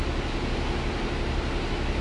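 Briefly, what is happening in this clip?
The diesel engine of an Enviro400 double-decker bus drones steadily, heard from inside on the upper deck, on a run described as really sluggish.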